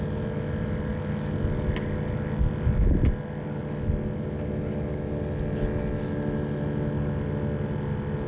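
Suzuki outboard motor idling with a steady hum. A brief low rumble on the microphone comes about two and a half seconds in, and a few faint ticks are scattered through.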